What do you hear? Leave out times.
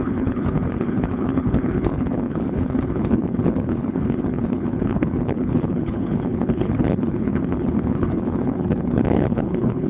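Steady wind and road noise from a camera riding along on a road bicycle, with a constant low drone and a few sharp knocks.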